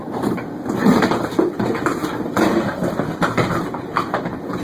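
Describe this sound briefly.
Hard plastic Kong Wobbler treat toy knocking, rolling and scraping on a tile floor as a puppy noses and mouths it, with claws clicking on the tile.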